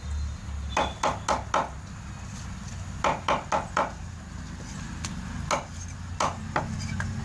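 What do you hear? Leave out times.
Butcher's cleaver chopping chicken pieces on a wooden log chopping block: sharp, irregular chops, some in quick runs of two to four, with short pauses between.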